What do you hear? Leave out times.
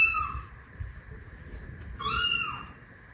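Recorded cat meows played from a TV.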